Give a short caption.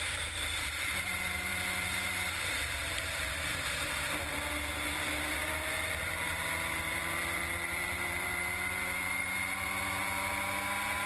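Formula Mazda race car's rotary engine pulling hard, heard from the onboard camera. Its pitch climbs steadily through long stretches and drops sharply at each gear change, over a constant low rush of wind on the open cockpit.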